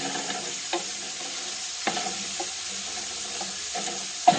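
Chopped onion sizzling in a little olive oil in a large aluminium pot, with a wooden spoon stirring and scraping through it. A sharp knock comes near the end.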